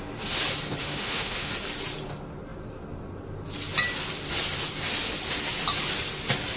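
Plastic sheet crinkling and rustling as it is handled at a tortilla press, in two spells, with a couple of light clicks in the second.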